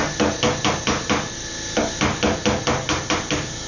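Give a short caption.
Body hammer striking thin steel fender metal against a dolly held behind the panel.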